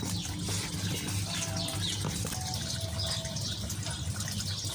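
A feather cat toy on a string swishing and flapping as a kitten bats at it, over a steady low hum. Two sharp taps come about two seconds in.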